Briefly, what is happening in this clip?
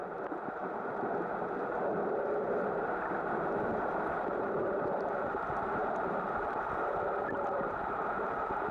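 Muffled underwater noise from a camera held below the surface: a steady rushing hum of water with a few sharp clicks and knocks against the housing.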